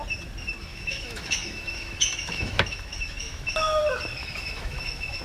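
A steady high-pitched insect drone, with scattered sharp knocks and clicks. A short bird call comes about three and a half seconds in.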